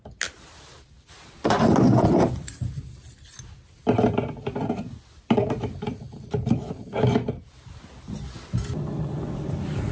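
Stainless steel stove-stand plates and a stainless bush pot clinking and scraping in several short bursts as they are handled and set up over an alcohol stove. A steady rushing noise begins near the end.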